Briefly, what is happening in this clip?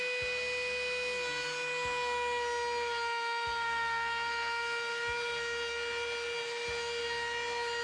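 Table-mounted electric router switched on.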